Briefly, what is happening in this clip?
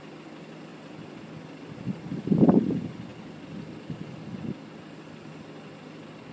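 Steady low hum of cars and a pickup truck idling in a queue at a railroad crossing.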